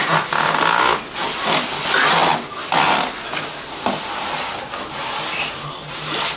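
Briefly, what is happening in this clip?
Rustling and rubbing as a baby moves around inside a portable play-yard crib: body and sleepsuit on the mattress sheet, hands against the sides.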